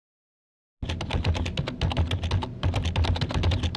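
Rapid computer-keyboard typing, many keystrokes a second, starting about a second in after a moment of dead silence.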